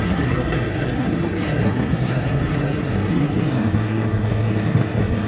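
Steady engine and road noise of a Tata Magic van on the move, heard from inside the cabin as a low, even drone.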